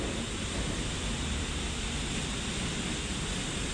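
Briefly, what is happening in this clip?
A large waterfall with a heavy flow of water plunging down: a loud, steady, unbroken rush of falling water.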